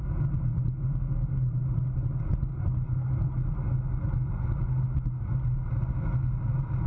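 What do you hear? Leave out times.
Steady wind rush and low rumble on the microphone of a handlebar-mounted camera on a road bike moving at about 25 mph, with the tyres running on the road.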